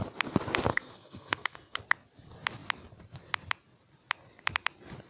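Typing on a phone's on-screen keyboard: quick, irregular taps, about three or four a second.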